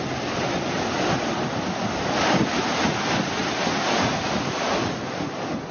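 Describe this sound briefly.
Ocean surf breaking on a beach, with wind buffeting the microphone.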